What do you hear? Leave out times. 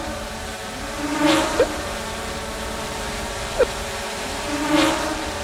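Buzzing hum of a small quadcopter drone's propellers.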